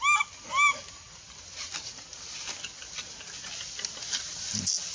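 Baby macaque crying in short high-pitched calls, each rising then falling. Two come in the first second and another at the very end, with faint rustling ticks and one brief rustle in between. The crying is the distress of an infant being refused milk by its mother.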